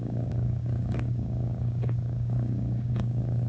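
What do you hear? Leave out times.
Domestic cat purring close to the microphone: a steady low rumble, with faint scattered clicks over it.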